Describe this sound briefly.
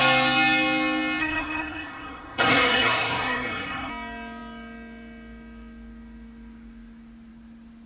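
Church bells from an eight-bell peal in B-flat (cast by Pruneri in 1909, three by Ottolina in 1948) being swung and struck in an irregular sequence of about nine strokes.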